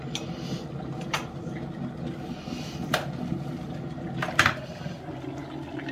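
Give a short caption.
Electric kettle heating water to the boil.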